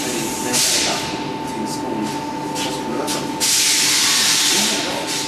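Stockholm Metro C14 train moving slowly alongside a platform, heard from inside the car: steady running noise with a constant electrical whine. Compressed air hisses twice, briefly about half a second in and then longer past the middle.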